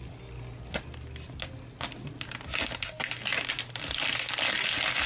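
Clear plastic wrap being peeled and pulled off an iPhone 11 box. A few scattered crackles come first, then dense crinkling starts about two and a half seconds in and grows louder near the end.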